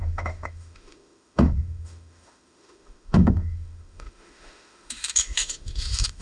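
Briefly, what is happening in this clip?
Objects being handled and set down.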